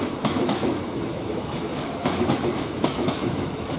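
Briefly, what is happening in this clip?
Freight train of container flatcars rolling past close by: a steady rumble of wheels on rail with a continuous clickety-clack of wheelsets over rail joints.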